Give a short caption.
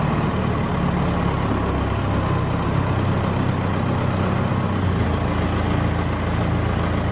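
Loader tractor's engine running steadily.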